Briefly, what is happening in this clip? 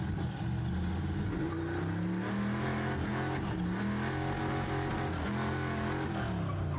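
Chevy C10 drift truck's small-block V8 running hard.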